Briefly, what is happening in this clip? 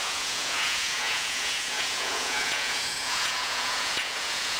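Loud steady hiss.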